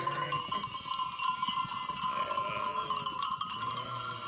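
A flock of sheep with livestock bells ringing steadily and overlapping, while a few sheep give soft bleats.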